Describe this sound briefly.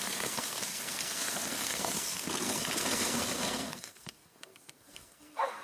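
Steady rushing hiss of a dog sled moving at speed over a snowy trail, its runners sliding on the snow.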